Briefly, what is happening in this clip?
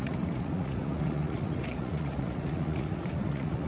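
A cat eating close up, lapping broth and chewing wet food.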